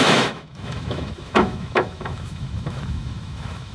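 A short burst of rushing noise at the start, then two sharp knocks about half a second apart over a low rumble: a loaded aluminium canoe being handled on a gravel portage track.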